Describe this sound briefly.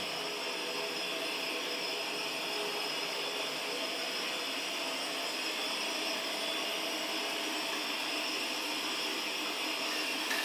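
Steady whirring drone of a running motor-driven blower, unbroken and even in level.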